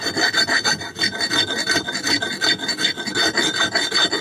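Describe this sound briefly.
Steel hand file scraping across the steel of a rusty axe head in quick, rough back-and-forth strokes, with a faint metallic ring.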